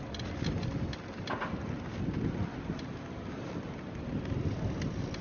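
Wind buffeting the microphone over a steady rush of road and traffic noise, with scattered light clicks.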